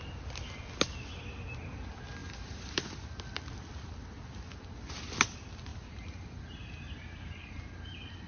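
Sharp snaps of twigs and brush underfoot, three times, about one, three and five and a half seconds in, the last the loudest, as someone walks through dense undergrowth. Faint bird calls come near the start and again near the end.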